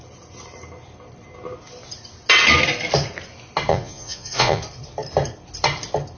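A metal spatula clatters and scrapes against a stainless-steel pan as shredded cabbage is stirred, starting with a loud clatter about two seconds in and carrying on in irregular clinks and scrapes.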